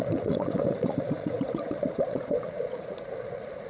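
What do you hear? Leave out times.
A scuba diver's exhaled bubbles from the regulator underwater.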